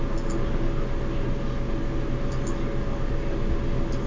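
Computer mouse button clicks: two quick pairs of faint clicks about two seconds apart, over a low steady room hum.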